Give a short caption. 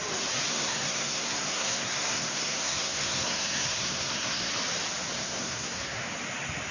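Waterfall crashing over rock into a plunge pool: a steady rush of falling water whose level jumps up or down abruptly a few times.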